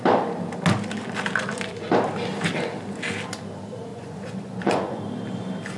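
A few sharp clicks and knocks, spaced irregularly, as fingers handle the opened plastic housing of a JBL Pulse speaker and work a wire connector off its circuit board, over a faint steady hum.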